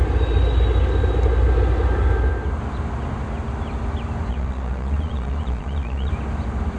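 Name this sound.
wind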